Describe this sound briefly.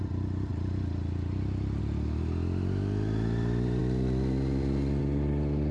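Triumph sport motorcycle engine heard from the rider's seat under way.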